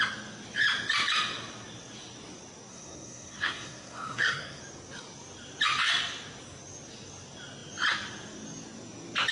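Amazon parrot giving short, harsh squawks, about seven over ten seconds, some coming in quick pairs.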